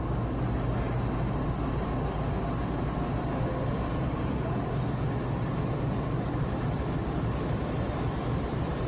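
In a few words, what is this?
locomotive engine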